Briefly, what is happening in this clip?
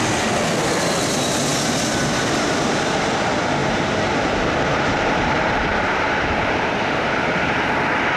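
Airbus A321's twin IAE V2500 turbofans passing low overhead on final approach.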